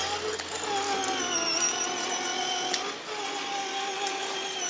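Electric motor and gearbox of a battery-powered kids' ride-on car whining as it drives, the pitch wavering a little and the whine breaking off briefly a couple of times.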